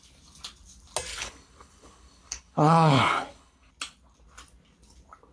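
A man's voiced sigh, falling in pitch, about three seconds in, amid faint scattered clicks and smacks of eating.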